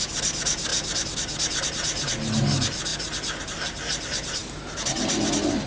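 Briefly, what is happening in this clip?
Marker tip scratching and rubbing over card stock in quick, repeated short strokes as a paper butterfly is coloured in.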